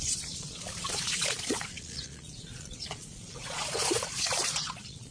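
Water sloshing and trickling as someone wades slowly through shallow water, with a few small splashes and drips about one and a half seconds in and again around four seconds in.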